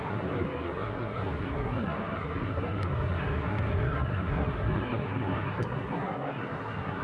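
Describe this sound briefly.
Boeing 787-9's Rolls-Royce Trent 1000 jet engines at takeoff power: steady jet noise with a faint whine that creeps slightly up in pitch.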